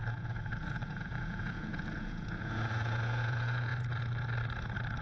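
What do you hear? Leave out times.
Dirt-track race car's engine heard from inside the cockpit at racing speed.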